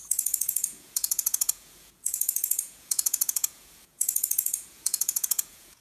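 Songle SRD-05VDC-SL-C relays on an 8-channel relay module clicking in rapid runs, about ten clicks a run and roughly one run a second, as the Arduino Nano steps them on and off in a chase sequence. The clicking stops about five and a half seconds in.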